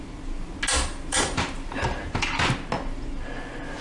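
Five or six sharp, crisp clicks and crackles from a small object being handled in the hands, spread over a couple of seconds against a quiet room.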